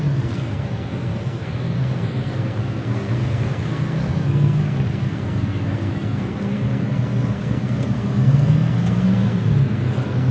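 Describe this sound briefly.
Steady low mechanical drone, its pitch wavering slightly up and down.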